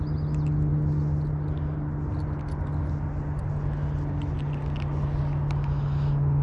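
A steady low motor hum holding one pitch, over a haze of outdoor background noise, with faint high chirps scattered through it.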